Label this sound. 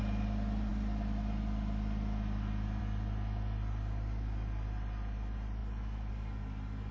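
tractor engine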